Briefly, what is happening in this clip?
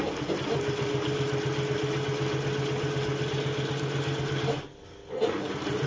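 Industrial sewing machine running at a steady speed as it stitches a straight seam through foam-backed leatherette, a constant motor hum with the rapid beat of the needle.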